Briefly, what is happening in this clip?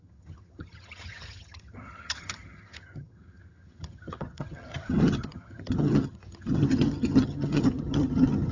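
A kayak being handled: its hull knocking and scraping.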